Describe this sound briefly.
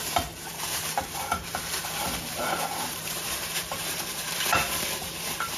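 Frozen diced tomatoes being pushed out of a plastic freezer bag into a hot frying pan.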